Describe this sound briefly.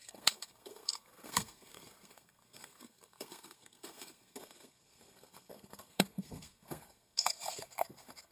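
Scattered knocks, thuds and rattles of handling a cardboard box in a hatchback's cargo area, with footsteps on gravel.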